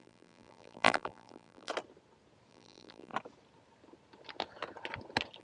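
Loaded touring bicycle rattling over a rough gravel track: irregular sharp clicks and knocks from the bike and its bags, a few at a time, over a faint steady hiss of rolling.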